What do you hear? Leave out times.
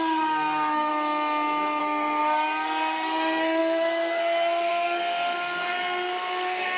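Electric blender motor (Multifunction Blender Robots MBR-002) running unloaded with no jar fitted, giving a loud, steady high whine.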